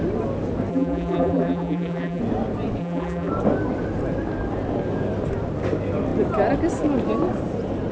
People walking quietly in the very commercial street of Maastricht.